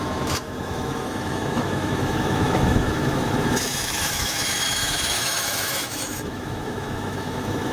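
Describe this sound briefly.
A small tabletop bandsaw running and trimming excess Kydex thermoplastic sheet from a molded sheath half.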